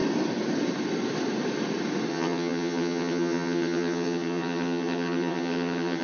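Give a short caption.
Steady hum of an Adira upstroking hydraulic press brake's pump running.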